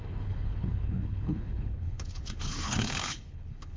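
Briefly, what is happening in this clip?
Metal tool clatter as a car wheel is refitted: a lug wrench turning and clicking on the lug nuts and jack hardware clanking, in short bunches over a steady low rumble.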